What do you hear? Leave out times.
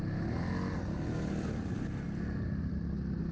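ATV engine heard from on board while riding a rough trail, its pitch rising and falling with the throttle, with rattles and scrapes from the machine over bumps.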